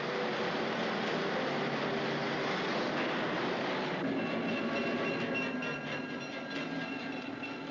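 A rail train of ingot-mould transfer cars, hauled by a switching locomotive, rolling along the mill track with continuous rail rumble and clatter. A steady high wheel squeal joins about halfway through.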